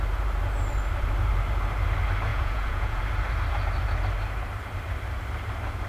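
Distant ST44 (M62-type) diesel locomotive's two-stroke V12 diesel engine running as a low steady rumble, fading as it draws away. A short high chirp sounds about half a second in.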